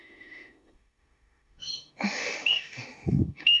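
A woman breathing hard during knee push-ups: faint at first, then loud, breathy exhalations through the second half.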